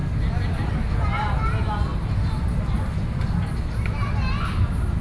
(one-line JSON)
{"title": "Zhongshan Park, 羅東鎮集祥里 - in the Park", "date": "2014-07-27 17:00:00", "description": "In the park, Children's play area, Traffic Sound", "latitude": "24.68", "longitude": "121.77", "altitude": "12", "timezone": "Asia/Taipei"}